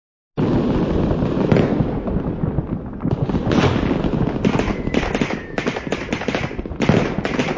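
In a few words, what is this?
fireworks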